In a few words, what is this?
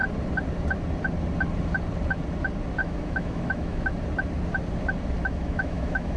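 turn signal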